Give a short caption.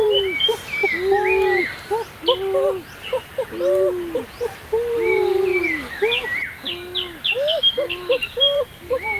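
Several birds calling at once: a dense run of low, arched calls, one after another, with quick high chirps and trills over them.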